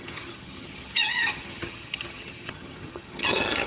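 A cat gives one short, high-pitched meow about a second in.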